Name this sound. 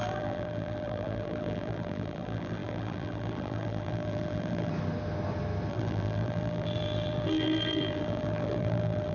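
slitting machine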